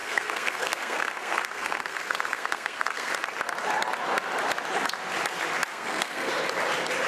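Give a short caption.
Theatre audience applauding steadily, a dense patter of many hands clapping.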